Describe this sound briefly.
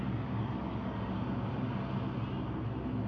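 Lockheed C-130H Hercules's four Allison T56 turboprop engines and propellers running in a steady drone as the aircraft moves along the runway.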